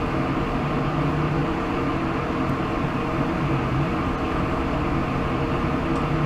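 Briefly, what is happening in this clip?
Steady background hiss with a faint low hum, unchanged throughout: the recording's room tone while no one speaks.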